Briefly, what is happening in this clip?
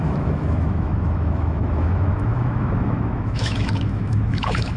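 Light splashes and drips at the pond surface where the baited fishing line sits.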